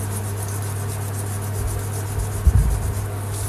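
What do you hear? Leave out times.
Felt-tip marker scratching softly on paper.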